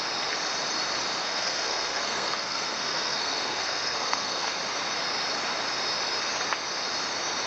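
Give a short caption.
Tropical forest insects chirring at night, a steady chorus of crickets and similar insects picked up by a trail camera's small microphone.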